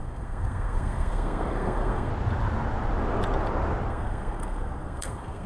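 Steady low outdoor rumble, with one sharp click about four and a half seconds in.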